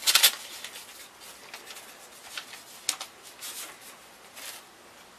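Paper rustling as a greeting card is handled and slid out of its envelope: a short burst of crinkling at the start, then a few soft, scattered rustles.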